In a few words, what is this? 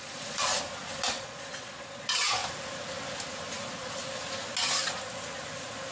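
wok stirring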